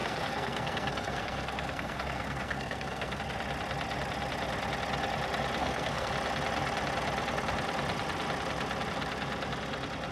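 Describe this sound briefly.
Scania R520's V8 diesel engine idling steadily with a light diesel clatter.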